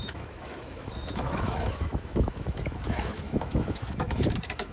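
Wind on the microphone and water sloshing beside a small metal boat, with a few sharp knocks and splashes as a hooked fish is brought to a landing net at the side.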